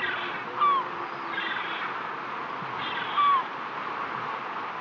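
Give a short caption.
Steady wash of the sea against a rocky shore.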